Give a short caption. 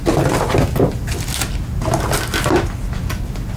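Paper rustling and small objects being handled and put down: a run of irregular rustles and light knocks.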